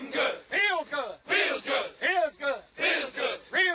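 A group of men chanting a military marching cadence, their shouted lines falling in a steady marching rhythm.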